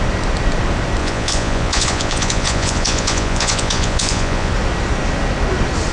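Typing on a computer keyboard: a quick run of keystrokes starting about one and a half seconds in and lasting about two seconds, with a few scattered key clicks before it.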